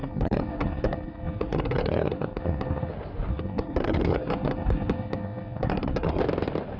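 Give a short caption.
Fireworks display.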